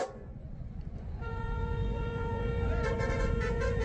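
A short loud crash right at the start, then about a second and a half in a single steady horn note begins and holds at one pitch to the end, over the low rumble of a crowd.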